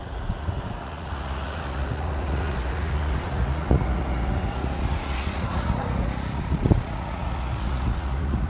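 A motor vehicle's engine running with a steady low hum, growing louder and fuller around the middle, as traffic goes by on the road; a couple of brief knocks sound over it.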